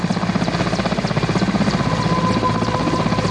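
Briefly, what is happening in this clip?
Mil Mi-17V5 twin-turbine military helicopter hovering under load, a steady rotor beat with whining tones above it that drift slightly in pitch.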